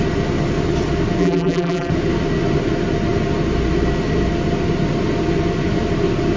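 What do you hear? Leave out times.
Steady machine hum in a commercial kitchen, a constant low drone with a thin high whine over it, and a few faint clicks.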